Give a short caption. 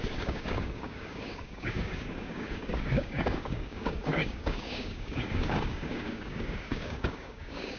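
Mountain bike ridden fast down a rough, shaley trail: tyres crunching and rolling over loose stones, with the bike rattling and knocking repeatedly throughout.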